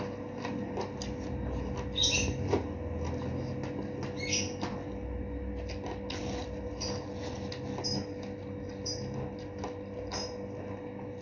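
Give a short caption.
Close-up eating sounds: chewing and wet mouth smacks with many short clicks, as rice and fried salted fish are eaten by hand from a steel plate, over a steady faint hum.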